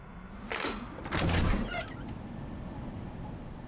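A door being unlatched and opened: a sharp latch click about a second in, then a louder thud with a rattle as the door comes open.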